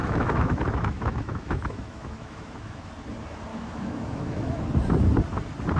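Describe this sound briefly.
Wind buffeting the microphone on a motorboat running at speed, with water rushing past the hull beneath it.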